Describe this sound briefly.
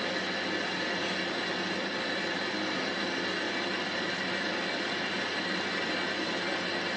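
Electrolux Time Manager front-loading washing machine running, a steady hum with a faint high tone and no change in pitch or level.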